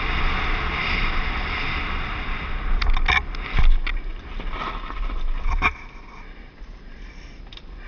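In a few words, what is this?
mountain bike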